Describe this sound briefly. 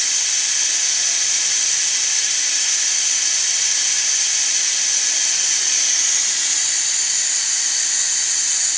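A steady high-pitched hiss, with a few faint clicks of hand-tool work on the machine's mould.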